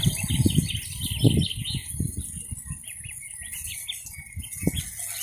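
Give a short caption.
Mallard ducklings peeping continuously while they feed, with irregular low rumbles now and then.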